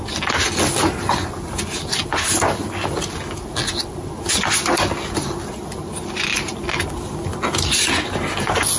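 Pages of a ring-bound photobook being turned by hand: several soft paper swishes and rustles at irregular intervals.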